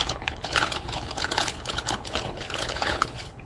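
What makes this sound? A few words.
plastic bag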